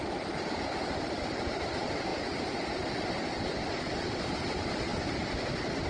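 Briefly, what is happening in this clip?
Ocean surf breaking offshore and washing up over the sand: a steady, continuous rush of water, heaviest in the low range.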